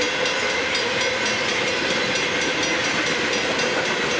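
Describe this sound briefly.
Freight train cars rolling past a grade crossing: a steady, loud rumble and clatter of steel wheels on the rails.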